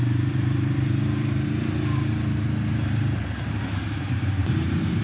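Can-Am 650 ATV's V-twin engine pulling steadily under load on a short hill climb. It eases off briefly about three seconds in, then picks up again.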